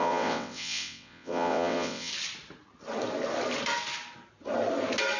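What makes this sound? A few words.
squeegee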